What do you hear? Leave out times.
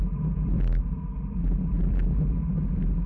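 Heavy wind rumble on a handlebar-mounted camera's microphone as a road bike rides along.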